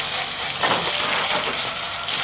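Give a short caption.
Water jets spraying onto and splashing off a conformal-coated 120 mm computer fan in an IP55 water-jet test: a steady hiss of spray.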